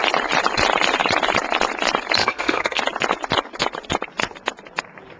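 Audience applauding, the clapping thinning out to a few scattered claps and stopping about four and a half seconds in.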